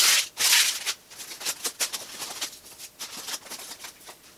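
Styrofoam packing blocks and the plastic wrap around a bass guitar scraping and rustling as they are pulled out of the shipping box: two loud scrapes in the first second, then lighter rustling and taps.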